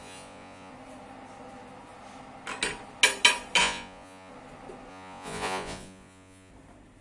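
A pizza stone set down onto a chrome wire oven rack on a worktop: a quick run of four or so clattering clinks within about a second, stone and metal rack knocking together. A softer rattle follows about five and a half seconds in.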